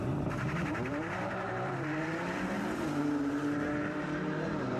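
BMW M4 F82's twin-turbo inline-six revving up and down repeatedly during a burnout, with the rear tyres spinning and squealing on the tarmac from about half a second in.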